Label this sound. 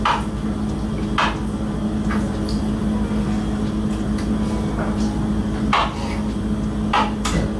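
knife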